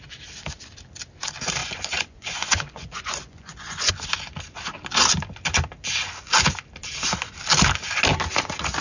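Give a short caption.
Hands handling paper and card stock on a cutting mat: irregular rustling, sliding and rubbing with scattered light taps.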